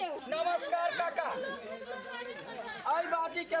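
A group of voices, children among them, shouting and chattering over one another.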